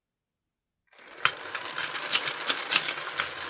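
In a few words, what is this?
toy fishing game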